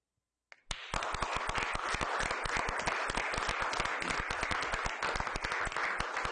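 Audience applauding at the end of a talk, starting about half a second in after a brief silence and dying down near the end.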